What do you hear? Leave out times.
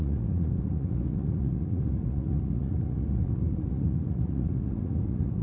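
Steady low rumble of a Boeing 747-400's engines, heard from inside the passenger cabin, holding level with no rise or fall.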